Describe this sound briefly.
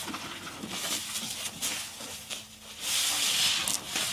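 Soapy car sponge squeezed by hand: wet squelching and crackling of thick creamy suds, a quick run of short squishes.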